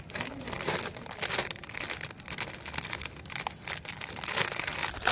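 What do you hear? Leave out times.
Thin clear plastic packaging bag crinkling and crackling in irregular bursts as it is handled and opened to take out a toy water gun.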